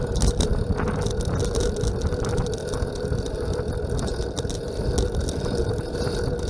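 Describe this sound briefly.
Wind rushing over a bike-mounted camera's microphone and the rolling noise of track bicycles at racing speed on a velodrome, with a steady hum underneath.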